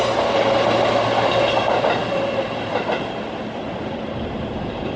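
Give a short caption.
Seibu 4000 series electric train passing through a station without stopping: its running noise builds as it approaches.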